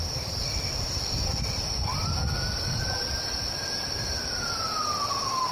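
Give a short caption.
A steady, high-pitched chorus of crickets runs throughout over a low rumble.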